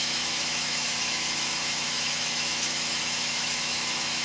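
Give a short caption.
Sewer hydro-jetter's engine and high-pressure pump running steadily while the jet clears roots from a sewer main, with a slow, regular pulse in the hum.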